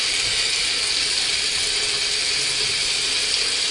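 Steady hiss of tap water running into a sink, unchanging throughout.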